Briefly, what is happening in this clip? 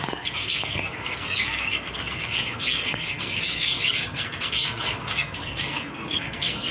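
Many birds chirping and squawking without a break, with a couple of sharp knocks.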